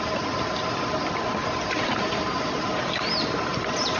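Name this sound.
ambience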